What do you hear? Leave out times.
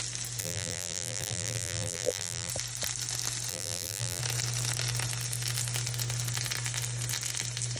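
Egg-filled potato rings frying in oil in a nonstick pan: a steady crackle and sizzle of many small pops, with a steady low hum underneath.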